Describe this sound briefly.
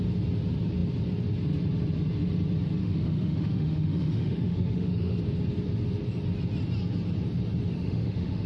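Steady cabin drone of a jet airliner in flight, engine and airflow noise heard from inside the cabin.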